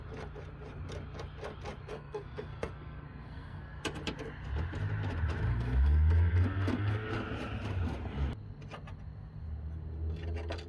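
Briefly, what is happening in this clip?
Sharp, irregular metal clicks and rattles of a 5/16-inch socket driver backing out the bracket screws, over a steady low hum.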